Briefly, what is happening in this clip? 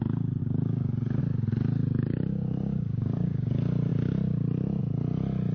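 Small motorcycle engine running and revving as the bike is held up on its back wheel through a series of wheelies, with mechanical clatter.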